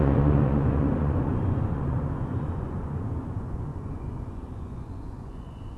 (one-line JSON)
{"title": "Theux, Belgium - Inside the bridge", "date": "2018-06-22 20:30:00", "description": "Recording of the technical tunnel of the Polleur bridge : I'm not on the motorway but below, not on the bridge but inside. It's a extremely noisy place, especially when trucks drive on the expansion joint ; moreover elastomer padding are missing.", "latitude": "50.54", "longitude": "5.88", "altitude": "244", "timezone": "Europe/Brussels"}